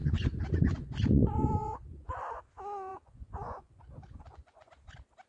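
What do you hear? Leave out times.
Chukar partridges calling in long rapid series of clucks.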